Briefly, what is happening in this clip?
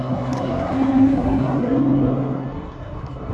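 Several short clips of performance cars revving and accelerating past, with sudden cuts between them.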